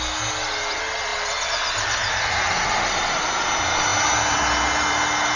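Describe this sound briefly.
Electric hot-air weed killer running.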